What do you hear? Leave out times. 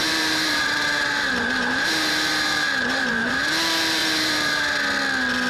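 Suzuki Bandit S 600's inline-four engine at track speed, heard from the rider's position. The note rises and falls with the riding.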